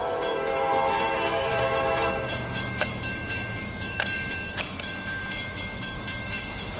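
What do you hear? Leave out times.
Diesel locomotive air horn.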